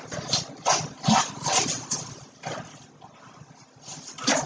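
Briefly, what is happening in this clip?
A large latex weather balloon being blown up by mouth: short, sharp breaths and puffs.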